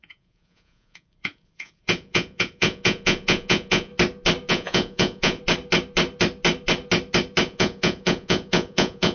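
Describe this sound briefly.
Small hammer striking a steel pin punch to drive a gas-block pin out of a rifle barrel. A few light taps come first.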